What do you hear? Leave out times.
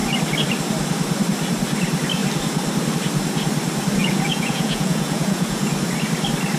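Steady outdoor background hiss with faint, scattered high chirps of small birds.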